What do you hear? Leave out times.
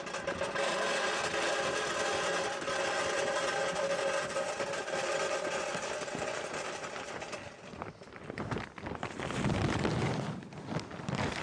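Mesquite wood pellets being poured from a bag into the metal hopper of a Country Smokers portable pellet grill.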